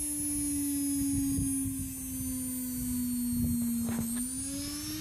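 Washing machine motor wired straight to the mains, spinning unloaded at full speed with no speed controller: a steady hum with a thin high whine above it. Its pitch sags slightly about four seconds in, then rises again.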